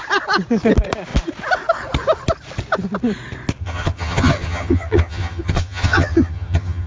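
Fireworks going off at close range: many sharp cracks and pops in quick, irregular succession.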